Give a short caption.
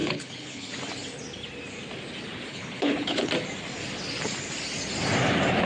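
A few scattered clicks and knocks of metal parts being handled.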